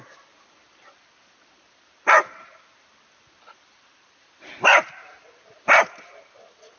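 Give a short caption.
West Siberian Laika puppy barking at a wild boar through a fence: short, sharp single yaps with pauses between them, some coming in quick runs of two or three. There are about fifteen barks in all.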